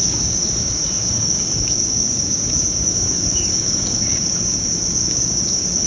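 Steady high-pitched insect drone over a low rumble.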